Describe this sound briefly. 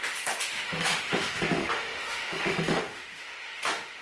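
Rustling and crinkling of paper and plastic packing as a new set of cooking pots is unwrapped, with many sharp clicks and knocks of the pots and their lids being handled.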